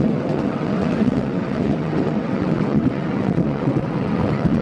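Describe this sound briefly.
Wheels of a 5-inch gauge miniature railway train running on steel rail.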